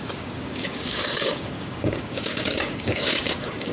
Sound effects > Other
Peeling Apples
Peeling an apple with an apple peeler
vegetable, apple, scraping, scrape, kitchen, peel, peeler, knife